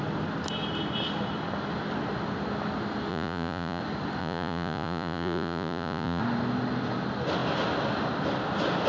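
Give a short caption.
Steady din of construction-site machinery and street traffic, with a few sharp knocks scattered through it.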